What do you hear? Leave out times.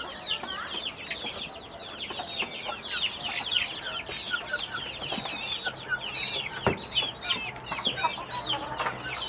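Chickens clucking in a coop over a dense, continuous high chirping.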